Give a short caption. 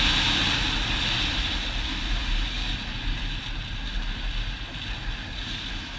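Snowboard sliding and scraping over packed snow, with wind buffeting the head-mounted camera's microphone.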